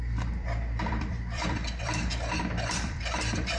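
Wire whisk stirring a milk and arrowroot pudding mixture in a metal pan: a quick, uneven run of light clicks and scrapes as the wires hit the pan. It grows busier about a second in, over a low steady hum.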